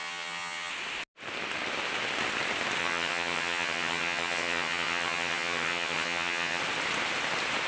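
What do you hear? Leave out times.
Steady rain falling on rainforest foliage, a drizzle of big drops.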